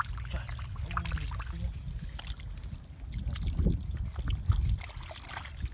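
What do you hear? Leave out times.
Hands digging and squelching through wet mud and shallow muddy water, with small splashes and trickles.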